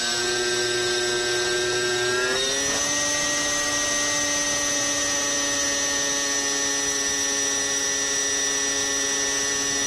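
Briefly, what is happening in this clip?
RC model airplane's motor heard close up from the onboard camera, loud and whining.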